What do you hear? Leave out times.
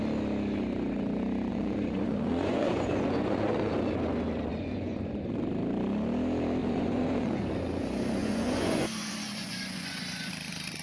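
Quad (ATV) engine revving up and down over and over, loud and close from on board.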